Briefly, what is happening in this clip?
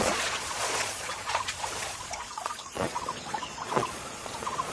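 Wild animal calls.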